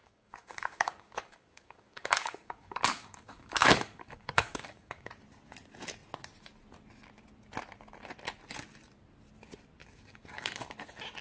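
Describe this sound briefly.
Hands peeling the seals off Kinder Joy plastic egg halves and tearing open the toys' plastic wrappers: crinkling and tearing.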